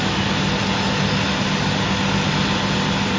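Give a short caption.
Vehicle engine idling with a steady low hum.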